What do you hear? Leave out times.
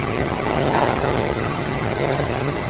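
Steady background rumble and hiss of a train station ticket hall, with no single event standing out.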